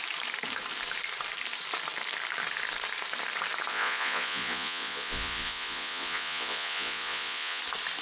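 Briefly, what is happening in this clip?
Battered chicken pieces deep-frying in a pan of hot oil.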